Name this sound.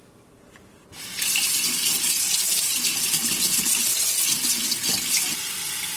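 water tap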